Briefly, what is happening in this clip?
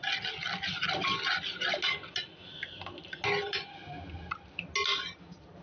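A steel spoon stirring a runny mixture of mango pulp and milk in a bowl, with wet scraping and sloshing and a few sharp clinks of spoon against the bowl.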